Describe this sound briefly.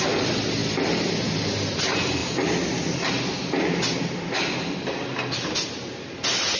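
Toilet roll converting and packing machinery running.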